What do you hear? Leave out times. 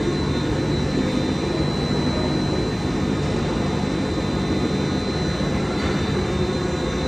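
Jensen industrial roll ironer running: a steady whir from its drive motors, belt drive and exhaust fan, with a steady high whine over it.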